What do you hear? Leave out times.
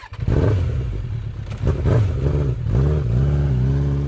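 A motorcycle engine revs several times, rising and falling in pitch.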